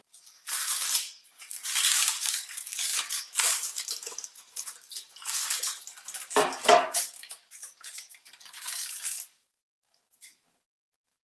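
Parchment paper crinkling and rustling as a baked loaf is lifted out of a metal loaf pan by its paper lining, with a dull knock about six and a half seconds in.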